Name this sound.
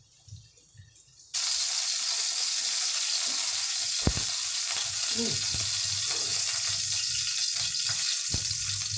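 frying garlic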